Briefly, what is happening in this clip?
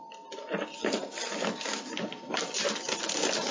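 Chunks of orchid bark clicking and rustling as fingers press them into the gaps of a plastic pot around a plant's root ball, in an irregular string of small clicks.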